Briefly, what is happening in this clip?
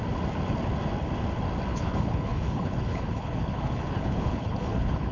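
Steady wind rush on a bike-mounted action camera's microphone as the bicycle rolls along a wet road at about 50 km/h.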